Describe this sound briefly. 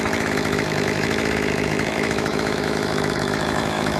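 Echo CS-2511TES top-handle chainsaw's two-stroke engine held at full throttle while its high-speed mixture needle is set to the chart's 12,200–13,100 rpm range.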